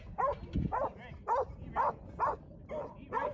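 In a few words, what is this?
dog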